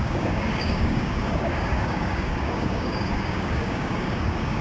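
Steady low rumble of road traffic, mixed with wind on the microphone.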